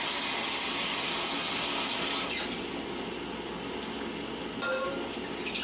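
Kitchen faucet running into a glass measuring cup, shut off about two seconds in. Then a ringing glass clink, and water poured from the cup into a glass mixing bowl, with another light clink near the end.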